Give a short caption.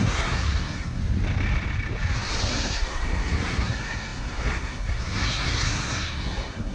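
Wind noise rumbling on the microphone of a camera carried down a ski slope at speed.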